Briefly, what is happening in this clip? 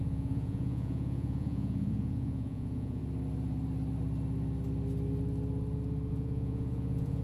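New Flyer D60LF articulated diesel bus heard from inside the passenger cabin while under way.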